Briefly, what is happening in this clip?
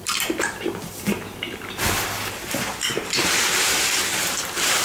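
Close-miked chewing and wet mouth clicks from a man eating a mouthful of seafood.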